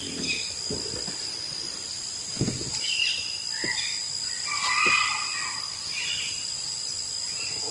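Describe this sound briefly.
Forest ambience: a steady high-pitched insect drone.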